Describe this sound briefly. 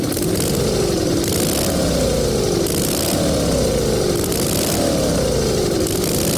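Reading Standard board-track racer's V-twin engine running on its stand through open exhaust stubs, with a rapid, even firing pulse.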